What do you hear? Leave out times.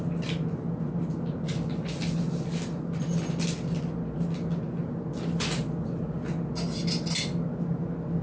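Small metal quick-release camera-mount parts handled by hand, giving scattered clicks and clinks.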